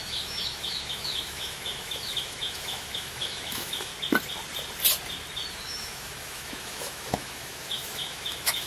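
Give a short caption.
A rapid, high-pitched chirping trill repeats several times.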